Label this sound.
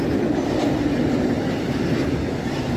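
freight train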